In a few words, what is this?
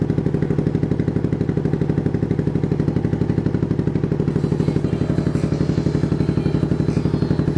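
scooter engine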